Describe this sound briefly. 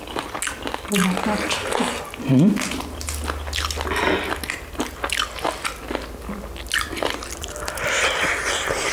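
Close-miked mouth sounds of eating fried chicken wings: crunchy bites and chewing as a dense, irregular run of clicks and crackles.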